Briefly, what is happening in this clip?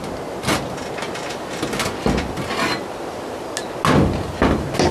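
Old Collins axe being handled and laid down on a wooden workbench: irregular knocks and clunks of the steel head and wooden handle against the bench.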